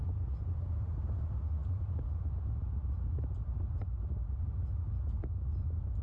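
Loud, steady low rumble of wind and road noise at an open car window, with a few faint clicks, as a freight train of autorack cars rolls past beyond the highway.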